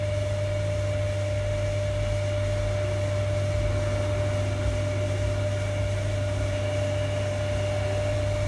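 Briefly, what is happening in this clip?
Primus RS16 commercial washer-extractor giving a steady low electrical hum with a constant mid-pitched whine above it, unchanging throughout.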